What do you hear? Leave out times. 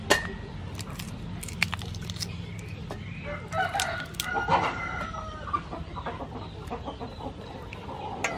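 Chickens clucking.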